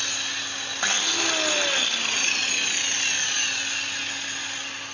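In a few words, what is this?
angle grinder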